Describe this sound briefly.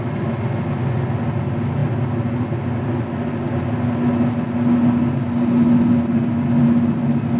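Caterpillar 950GC wheel loader's diesel engine running steadily, heard from inside the cab as it drives.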